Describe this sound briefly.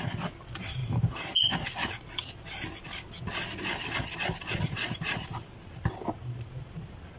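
A small hand whisk stirring a thick cream-cheese mixture in a plastic bowl: soft, irregular scraping strokes against the bowl.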